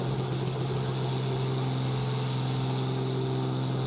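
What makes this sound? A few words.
tractor engine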